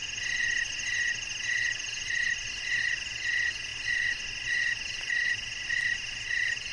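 Dusk ambience: a steady chorus of frogs and insects trilling, with one chirp pulsing about one and a half times a second.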